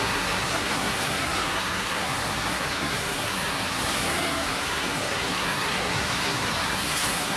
龍門沙灘, Huxi Township - At the beach
At the beach, sound of the Waves
Zoom H2n MS+XY